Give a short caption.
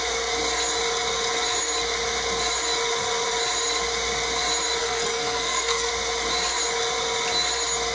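Surface grinder running.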